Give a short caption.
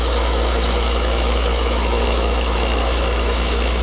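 Lot-O vibratory rock tumbler running with a steady low hum and vibration. Its barrel of agates is working in 500-grit aluminum oxide.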